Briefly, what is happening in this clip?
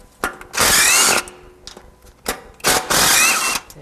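Cordless power tool spinning 8 mm bolts out of a Polaris RZR engine's stator cover, in two short runs that each rise to a whine, with a few clicks between them.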